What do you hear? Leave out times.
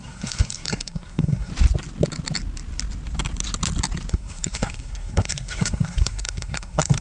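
Irregular scraping, scratching and small taps as a plastic welding iron is worked over a polypropylene gas tank, adding and smoothing plastic.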